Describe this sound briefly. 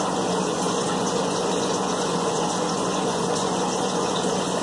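Steady machine hum with a low tone under an even hiss, unchanging.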